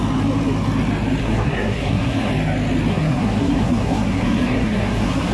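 An engine running steadily, a constant low drone, with the murmur of many voices behind it.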